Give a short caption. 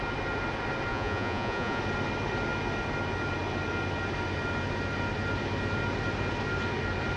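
Three KiwiRail diesel-electric locomotives heading a long, heavy freight train up a steep grade, engines working hard. There is a steady deep rumble with a steady high whine over it, growing slowly louder.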